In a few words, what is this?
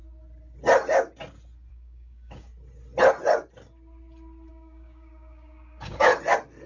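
dog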